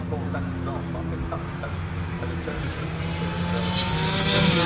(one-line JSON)
{"title": "Silverstone Circuit, Towcester, UK - british motorcycle grand prix 2021 ... moto grand prix ...", "date": "2021-08-27 09:50:00", "description": "moto grand prix free practice one ... maggotts ... dpa 4060s to Zoom H5 ...", "latitude": "52.07", "longitude": "-1.01", "altitude": "158", "timezone": "Europe/London"}